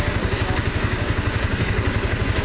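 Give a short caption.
Honda CBR250R's single-cylinder engine running at low revs in slow traffic, a steady, rapid, even pulsing.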